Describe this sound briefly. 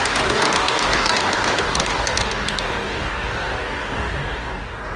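Large-scale garden model train of hopper cars rolling past on metal track: a steady rolling rumble with rapid clicking of the metal wheels over the rail joints. It builds up.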